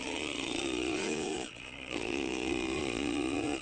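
Dirt bike engine revving under throttle over rough ground: the pitch rises about a second in, drops briefly about halfway, then holds high before easing off near the end.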